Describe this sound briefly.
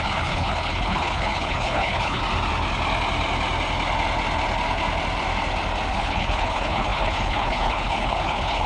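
1978 Ford 8000 dump truck's engine idling steadily.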